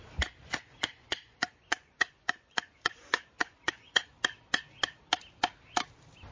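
Rapid, evenly spaced wooden knocks, about three to four a second, as a blade is tapped down through a thin stick of firewood to split it into kindling. The knocking stops about five and a half seconds in.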